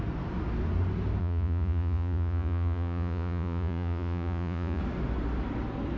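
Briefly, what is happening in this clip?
Busy road traffic: a steady, loud wash of vehicle noise with a low engine rumble underneath.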